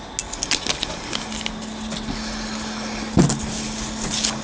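Small hand-handling sounds of an amber glass dropper bottle and its dropper: a few light clicks in the first second, then a single knock about three and a half seconds in as it is set down.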